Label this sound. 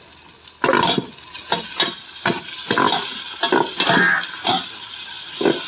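frying food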